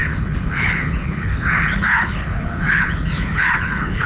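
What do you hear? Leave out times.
Crows cawing again and again, with higher, thinner falling bird notes among them and a low rumble beneath.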